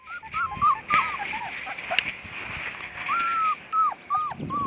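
White shepherd puppies whimpering and yipping, a string of short, high whines that bend up and down in pitch.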